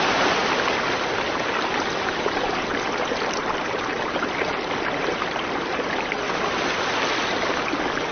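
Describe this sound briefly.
Steady rushing of water, like a stream running hard. It starts suddenly and cuts off suddenly.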